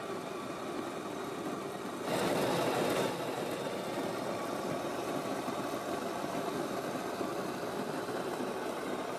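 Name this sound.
coffee grinder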